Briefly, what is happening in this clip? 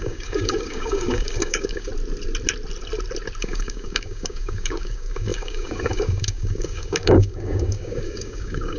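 Muffled underwater water noise, a dull rush with most of its weight low down, broken by scattered clicks and knocks.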